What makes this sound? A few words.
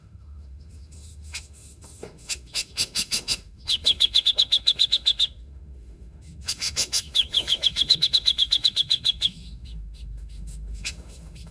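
bulbul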